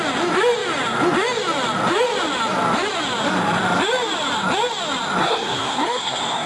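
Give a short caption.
Small nitro engines of 1/8-scale R/C short-course trucks running laps, several at once, each whining up in pitch under throttle and dropping off again, over and over.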